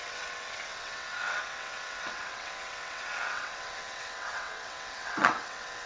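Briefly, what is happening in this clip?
Corded electric dog clippers running with a steady buzz.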